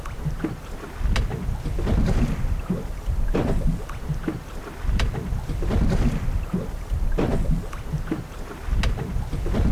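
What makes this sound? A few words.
boat hull waves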